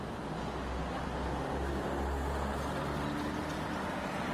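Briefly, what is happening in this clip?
Steady running rumble of a Hong Kong double-deck electric tram heard from its top deck, mixed with road traffic passing on the multi-lane road.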